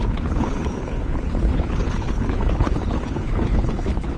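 Ibis HD5 mountain bike riding fast down a dirt trail: a steady low rumble of tyres and wind on the action camera's microphone, with many quick rattles and knocks from the bike over rough ground.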